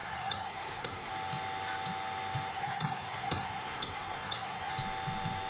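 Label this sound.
chess move click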